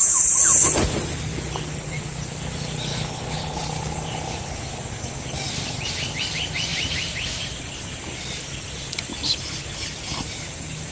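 A high, steady insect drone fades out about a second in. What remains is faint outdoor ambience with a short, quiet bird trill of rapid chirps about six seconds in and two faint ticks near nine seconds.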